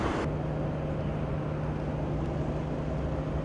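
Distant city and harbour ambience: a steady low rumble of traffic. About half a second in, the higher hiss drops away and a steady low hum joins.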